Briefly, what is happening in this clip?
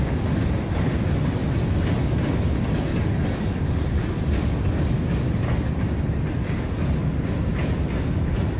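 Freight train of covered hopper cars rolling past close by: a loud, steady rumble of steel wheels on the rails.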